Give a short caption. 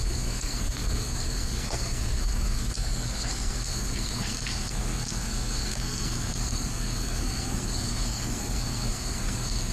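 Steady chirring of crickets.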